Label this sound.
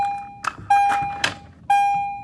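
fire alarm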